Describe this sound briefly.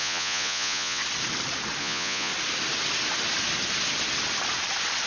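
Steady hiss of rainwater.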